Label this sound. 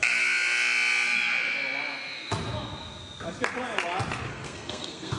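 scoreboard buzzer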